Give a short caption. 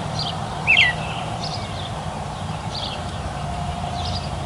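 Songbirds chirping and calling faintly in short scattered notes, a few louder ones sliding downward in pitch, over a steady low background hum.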